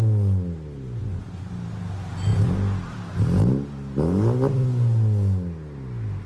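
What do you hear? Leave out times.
Honda Civic FK hatchback's turbocharged four-cylinder revved repeatedly at standstill in short blips, each climbing and dropping back to idle, some in quick pairs. It breathes through an aftermarket titanium exhaust with downpipe, titanium mid-pipe and twin centre-exit tips.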